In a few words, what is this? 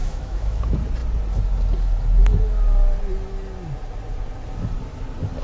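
car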